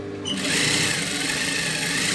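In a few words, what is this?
sewing machine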